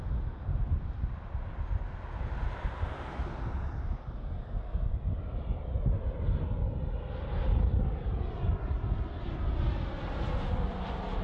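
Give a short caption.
Pilatus PC-21 trainer's single PT6A turboprop engine and propeller droning as the aircraft flies past with its gear down.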